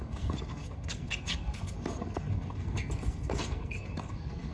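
Tennis rally on a hard court: sharp racket strikes on the ball about a second and a half apart, with lighter knocks from ball bounces and players' footsteps between them.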